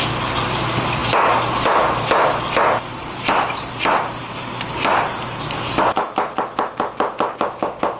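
Kitchen knife cutting a zucchini on a plastic cutting board. It makes single cuts about every half second, then, about two-thirds of the way through, quick even chopping at four or five strokes a second as the slices are cut into matchsticks.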